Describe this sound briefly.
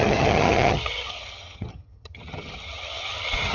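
IMOUMLIVE 6-inch 21-volt brushless cordless mini chainsaw running with its chain cutting into a hardwood branch about 2 inches thick.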